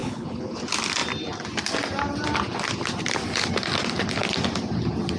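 Rapid crinkling and crackling handling noise, close to the microphone, in a dense run of sharp crackles from about half a second in to about four and a half seconds in.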